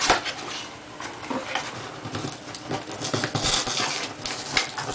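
A cardboard processor box being worked open and pulled apart by hand: irregular rustling, scraping and tapping of card, with a louder, denser stretch of scraping and crinkling around three and a half to four seconds in.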